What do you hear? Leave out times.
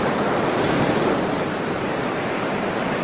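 Sea waves breaking over rocks and washing up a shore.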